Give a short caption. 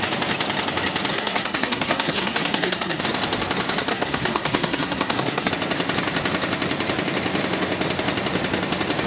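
Excavator-mounted hydraulic breakers hammering reinforced concrete in rapid, continuous blows.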